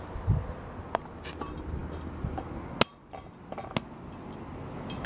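Handling noises: a handful of sharp clicks and clinks, about five spread out, with a low thump near the start, as a metal spray paint can is picked up off the asphalt. A low steady outdoor hum runs underneath.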